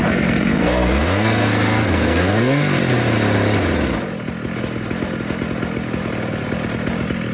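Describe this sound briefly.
Chainsaw on an Alaskan chainsaw mill running while ripping lengthwise through a green ash log. Its engine note rises and falls several times.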